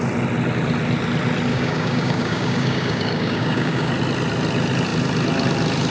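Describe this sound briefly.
Several light piston-engine propeller aircraft (Beechcraft Bonanzas) droning steadily as they fly the landing pattern.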